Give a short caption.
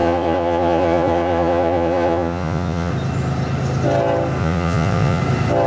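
A CN freight locomotive's multi-note air horn sounds two long blasts, a short one and a final long one, the long-long-short-long grade-crossing signal. Beneath it, the diesel locomotive's engine rumble and the wheel noise grow louder as the train comes close and begins to pass.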